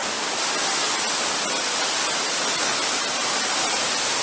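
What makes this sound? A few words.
waterfall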